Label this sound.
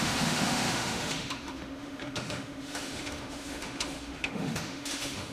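machine hum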